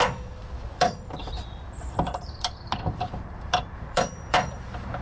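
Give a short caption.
Irregular sharp metallic clicks and clinks, some ringing briefly, from a long ratchet wrench worked by foot to turn a thread chaser through rust-damaged gearbox-mount bolt threads.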